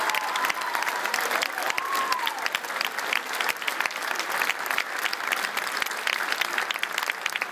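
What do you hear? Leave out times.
Audience applauding in a school auditorium, a dense steady clapping with scattered shouted calls and whoops over it.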